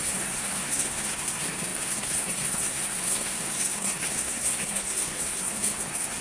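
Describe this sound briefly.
Steady rain falling on tree foliage: an even hiss with many scattered drop ticks.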